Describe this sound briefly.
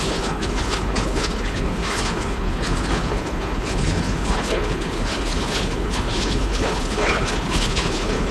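Paper burger wrapper crinkling and rustling as it is unfolded and handled, a dense run of small crackles over a steady low hum of room noise.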